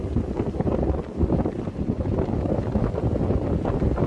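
Strong wind buffeting the microphone in a loud, gusty, low rumble.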